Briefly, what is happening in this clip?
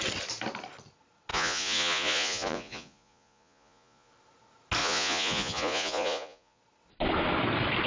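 Hot Wheels die-cast cars clattering down a folding plastic Race Crate track in repeated launches.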